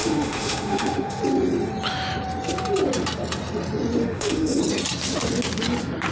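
Domestic pigeons cooing over and over, with scattered sharp clicks.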